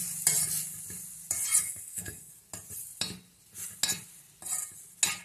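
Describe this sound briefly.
Metal spoon stirring and scraping thick rava upma around a hot stainless steel kadai, with irregular clinks and scrapes of metal on metal and some sizzling.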